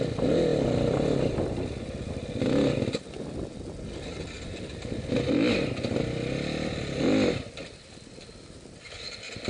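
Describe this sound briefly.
Dirt bike engine revving in repeated short bursts, each rising and falling in pitch, as the bike works up a steep, rocky climb.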